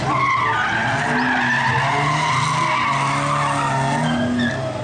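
Cars drifting on asphalt: tyres squealing over the steady sound of hard-running engines.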